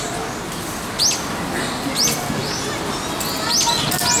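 Bird chirping: short, high chirps, one at the start, a pair about one and a half seconds in and a quick run of three near the end, over a low background murmur.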